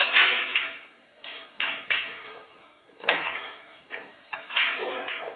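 Sharp clack of a cue striking the cue ball into the last object ball on a pool table, which then leaves the table, followed by further clacks and knocks of balls at irregular spacing.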